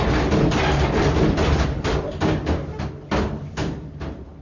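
GE GTW335ASN0WW top-load washer knocking and banging loudly, a quick run of hard knocks that grow weaker and further apart over the last few seconds. The load is uneven, bunched into a tight ball, and is throwing the tub off balance.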